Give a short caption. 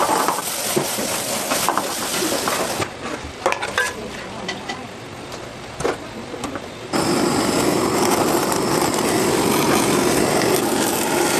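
Sliced meat stir-frying in a pan over a high gas flame, sizzling with the scrape and clatter of stirring.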